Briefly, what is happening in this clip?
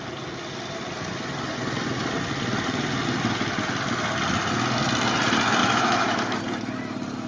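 Small Honda motorcycle engine running as the bike rides closer.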